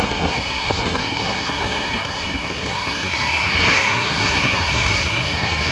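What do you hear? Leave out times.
Ilyushin Il-76TD's four Soloviev D-30KP turbofan engines running loud, with a steady whine over the rumble.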